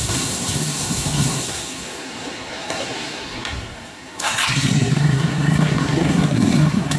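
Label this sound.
motorcycle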